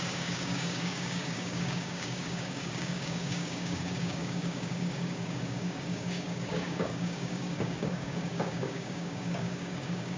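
Steady hum of a kitchen fan at the stove, with the wok of celery leaves and chilli simmering quietly on low heat after a splash of water. A few light clicks and taps come in the second half as a plastic container is handled.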